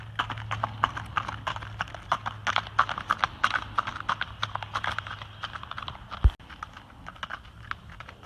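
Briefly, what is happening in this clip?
Hooves of a gaited Tennessee Walking Horse–Spotted Saddle Horse gelding on a gravel driveway under a rider, a quick, even run of hoofbeats and crunching gravel.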